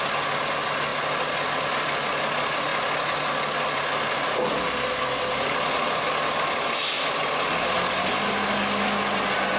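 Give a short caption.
Peterbilt 320 refuse truck's diesel engine idling, with scattered knocks and thuds as green waste and cans are tipped into its front-loader hopper.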